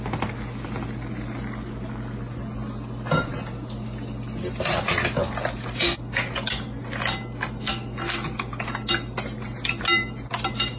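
Cooked mussels tipped from a stainless steel frying pan into a ceramic bowl: a single knock about three seconds in, then a run of sharp clinks and clatters of shells against pan and bowl for about six seconds, over a steady low hum.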